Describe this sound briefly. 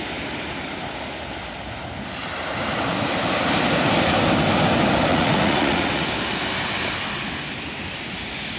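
Small waves breaking and washing up a sandy beach.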